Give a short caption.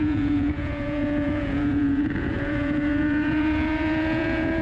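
Honda CBR1000RR Fireblade's inline-four engine through a Leo Vince exhaust, revving hard under acceleration and dropping as it slows for corners, with wind rush over the camera.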